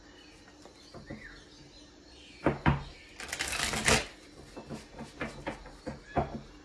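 Tarot cards being shuffled and handled: a couple of sharp clicks about two and a half seconds in, a brief dense shuffle of the deck about three and a half seconds in, then a run of light irregular card taps and clicks.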